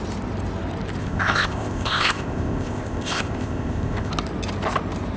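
A leather cartridge wallet of pistol rounds being handled, folded shut and laid in a foam-lined plastic gun case: a few short rustling, crunching scrapes, the loudest about one and a half seconds in.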